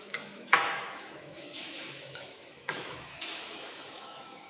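Lab glassware being handled and set down on a bench: four sharp knocks and clinks, each ringing briefly, the loudest a little under a second in.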